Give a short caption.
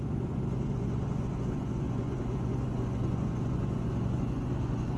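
Small engine of a Mikasa walk-behind double-drum roller running steadily.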